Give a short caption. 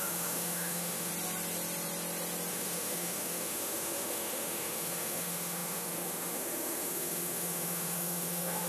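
Gravity-feed paint spray gun blowing wood polish onto panelling: a steady hiss of compressed air, with a steady hum underneath.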